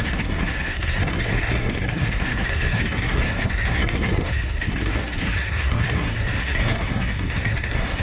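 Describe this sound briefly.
Wind on an action-camera microphone and tyre noise from a trike rolling along a paved path: a steady, even rush with a faint steady high tone running through it.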